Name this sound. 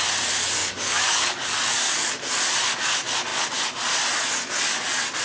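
sanding sponge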